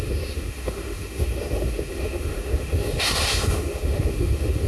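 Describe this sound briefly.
Wind noise on the microphone.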